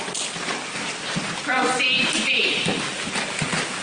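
Horse's hoofbeats on arena footing at a working jog: a few faint, irregular hoof strikes. A faint voice speaks briefly in the middle.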